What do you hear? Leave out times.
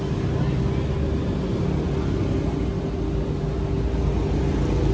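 Street traffic noise with a steady mechanical hum underneath, even and unbroken throughout.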